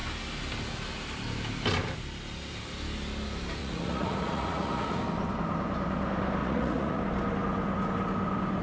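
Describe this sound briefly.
Tyre-changing work on a motorcycle wheel at a tyre-changing machine.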